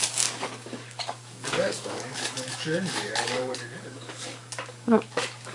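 Wrapping paper rustling and tearing in short crackles as a gift is unwrapped by hand, with a soft voice murmuring in the middle.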